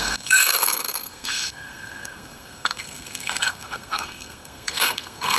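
Puppy food being prepared in a stainless steel bowl. About half a second in there is a loud crunching rattle. After that come scattered clicks and scrapes of a spoon against a tin as wet food is scooped onto the kibble.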